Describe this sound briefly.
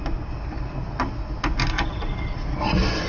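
Light clicks, taps and scrapes of a screwdriver working the terminal screws of a Victron SmartSolar MPPT 100/30 charge controller as a cable is clamped in and tightened.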